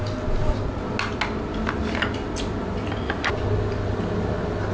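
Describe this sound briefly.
Ceramic plates being set down on a table one after another: a string of short clinks and knocks.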